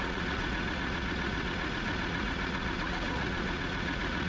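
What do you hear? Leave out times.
A 4WD's winch running steadily as it pulls a camper trailer around, with the vehicle's engine running underneath.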